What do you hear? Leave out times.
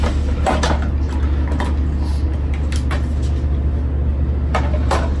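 Small plastic toy pieces clicking and knocking now and then, over a steady low hum.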